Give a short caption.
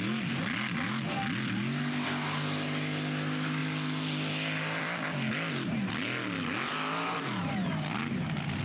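Mega truck engines revving hard at full throttle on a dirt course.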